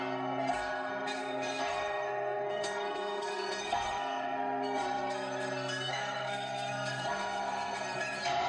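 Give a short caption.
Russian Orthodox church bells rung by hand from the belfry, close up. A ringer pulls the clapper ropes of the small and large bells in a continuous rhythmic peal, many bells overlapping and ringing on with no pause.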